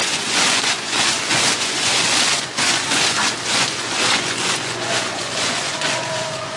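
Green woven plastic sack rustling and crinkling as it is handled and pushed down inside a plastic basket, in uneven crinkly swishes about one or two a second that grow softer toward the end.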